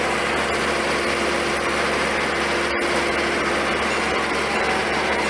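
An idling engine running steadily, with a constant hum under an even wash of noise. The sound drops out for an instant a little before three seconds in.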